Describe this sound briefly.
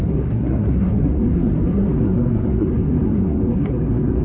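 Airbus A321 cabin noise during landing and rollout: a loud, steady rumble of the jet engines and the wheels on the runway as the airliner slows.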